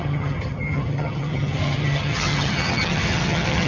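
Inside a city bus: the engine's steady low hum with road noise and rattling, and a couple of sharp knocks about halfway through and near the end.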